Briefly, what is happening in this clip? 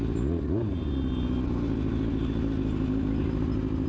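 Motorcycle engine running at a steady cruising pitch while riding through town traffic.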